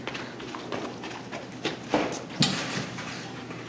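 Quick footsteps running on a hard tiled hallway floor, irregular knocks, with a couple of louder thumps a little past two seconds in.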